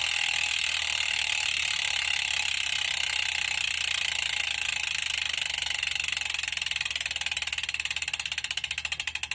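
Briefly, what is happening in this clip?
Mountain bike rear freehub buzzing with very fast clicks as the wheel spins freely.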